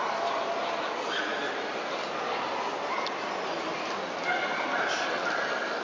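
Dogs yipping and whining in short, high calls, several times, over the steady chatter of a crowded indoor show hall.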